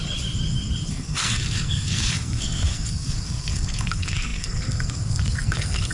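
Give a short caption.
Outdoor insect chorus with a steady high trilling and a few short bird chirps over a low rumble.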